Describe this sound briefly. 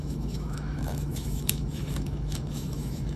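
Plastic joints of a Marvel Legends Luke Cage action figure clicking and rubbing as they are worked by hand.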